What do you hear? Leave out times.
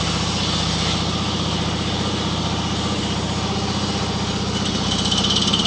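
Large sawmill band saw running with a steady machine hum as its blade cuts through a jackfruit log.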